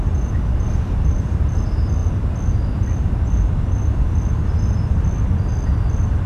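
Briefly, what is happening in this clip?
Crickets chirping in a steady, regular pulse.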